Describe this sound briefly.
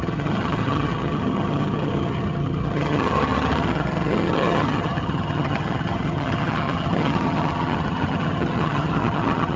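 Motorcycle engine running steadily.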